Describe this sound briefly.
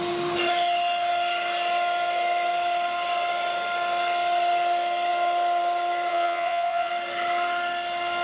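CNC router spindle spinning up after an automatic tool change.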